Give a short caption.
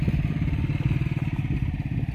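An engine running steadily at an even speed.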